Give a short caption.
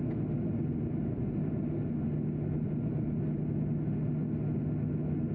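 Steady cabin noise inside a Boeing 737-800 as it taxis: its CFM56-7B jet engines running with a constant low hum over an even rushing noise.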